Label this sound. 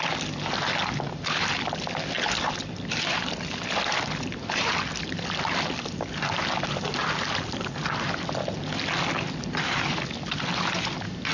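meat marinating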